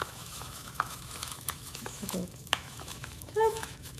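Packaging crinkling and rustling in scattered small crackles as an item is pulled out of a shipping package by hand.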